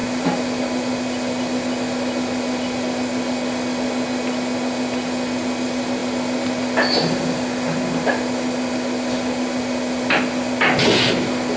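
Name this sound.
CNC machine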